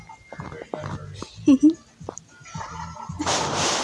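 Mostly speech: low background voices and a short laugh with a called word. Near the end comes a breathy hiss close to the microphone.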